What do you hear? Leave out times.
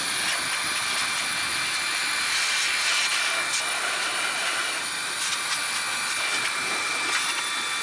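Small high-speed electric tool moving air, blowing or vacuuming dirt out of a sliding gate motor. It gives a steady high whine over a rush of air.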